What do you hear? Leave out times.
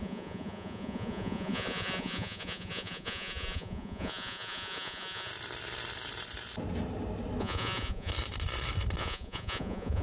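Wire-feed welder arc crackling as it plug-welds a new steel plate onto a rusted trailer frame. There are two short blips first.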